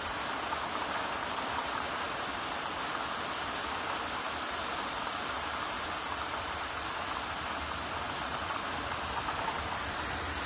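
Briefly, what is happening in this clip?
Steady rain falling: an even hiss, with now and then a single louder drop ticking.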